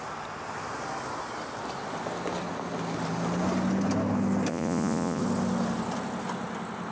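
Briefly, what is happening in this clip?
Diesel freight train passing.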